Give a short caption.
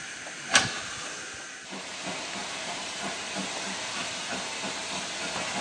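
Industrial saddle-tank steam locomotives hissing steam.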